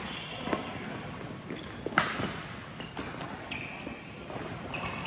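Badminton rally: rackets striking the shuttlecock several times, the sharpest hit about one and a half seconds in, with short squeaks from shoes on the court floor near the end.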